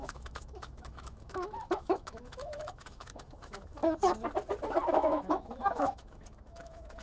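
A flock of chickens clucking while they peck at feed pellets, with many quick taps of beaks on the ground throughout. The clucking comes in two bursts, the louder one just past halfway, and a longer, quieter call near the end.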